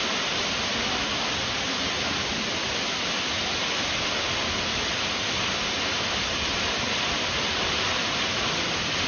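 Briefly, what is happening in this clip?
A tall waterfall plunging into its rock pool: a steady, even rush of falling water, with a hissing edge and no breaks or changes.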